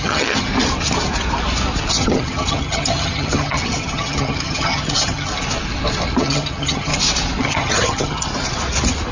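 Multi-slide wire-forming machine being turned over by hand, its cams and slides giving scattered light clicks and knocks at no steady rhythm. The mechanism turns freely.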